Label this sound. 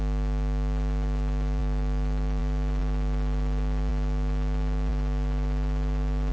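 mains hum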